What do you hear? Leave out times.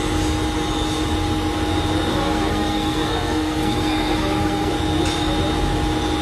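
CNC milling machine running with a steady electric hum.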